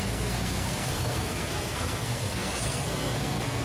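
Steady low rumble of street traffic, engines running and passing, with no single event standing out.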